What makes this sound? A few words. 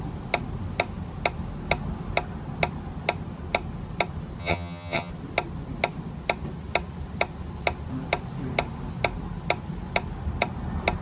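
solar toy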